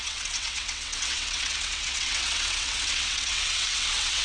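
N-gauge model trains running on the layout: a steady rolling hiss with fine, rapid clicking of wheels on the track over a low motor hum, slowly growing a little louder.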